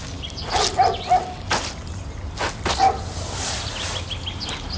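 Footsteps squelching through wet concrete, a few sharp steps. A few short calls and quick high bird chirps sound in the background.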